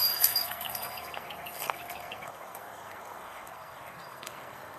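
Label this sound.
disc golf basket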